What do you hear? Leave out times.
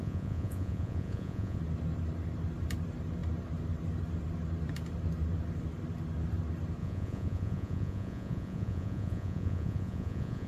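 Steady low background hum.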